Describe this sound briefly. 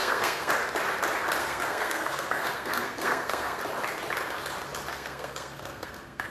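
Audience applauding.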